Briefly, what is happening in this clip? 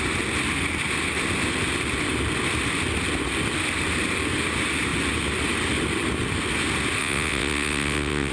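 Freefall airstream rushing over the camera microphone during a skydive: loud, steady wind noise, heaviest in the low range, without a break.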